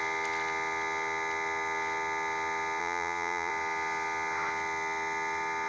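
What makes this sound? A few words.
hum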